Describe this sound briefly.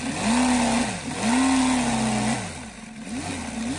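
UMS 7-50cc seven-cylinder four-stroke gas radial engine turning a 22x8 propeller, running steadily.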